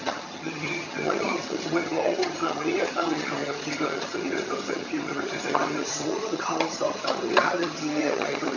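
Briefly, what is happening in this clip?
A clear plastic blister package crinkling and clicking as a child handles it and works at opening it.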